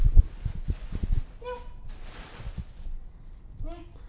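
Black plastic garbage bag rustling and crinkling as clothes are pulled out of it, with a run of low thumps in the first second and a half and a short vocal sound near the middle.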